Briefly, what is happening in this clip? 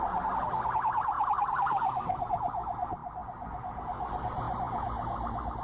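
Police car siren sounding continuously with a fast, rapid warble.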